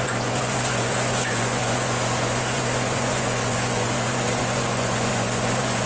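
Steady low hum with an even hiss, the background of a workshop, with a few faint soft clicks in the first second and a half.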